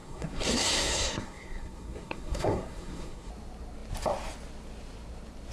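Kitchen knife cutting cherry tomatoes on a wooden chopping board: four sharp knocks of the blade on the board, about one and a half to two seconds apart, with a brief hiss near the first knock.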